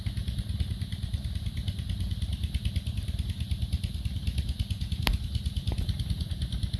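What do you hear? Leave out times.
Small single-cylinder stationary engine driving an irrigation water pump, running steadily with a low, even thumping.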